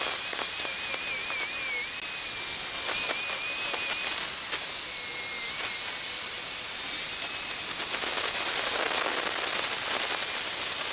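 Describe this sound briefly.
An angle grinder with a sanding disc sanding the outside of a wooden bowl blank. It is heard as a soft, steady hiss.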